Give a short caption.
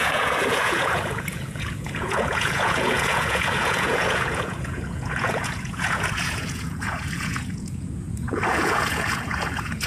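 Water splashing and sloshing as a person wades and gropes by hand for fish in a shallow muddy pond. It comes in irregular bursts.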